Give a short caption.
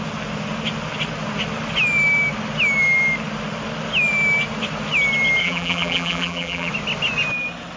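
Red-winged blackbird calls.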